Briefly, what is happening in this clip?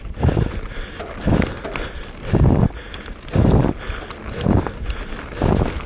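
Mountain bike riding fast down a dirt forest trail.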